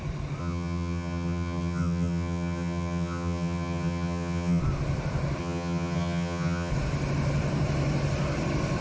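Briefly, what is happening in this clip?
Diesel locomotive running light with no train, its engine drone steadily growing louder as it approaches.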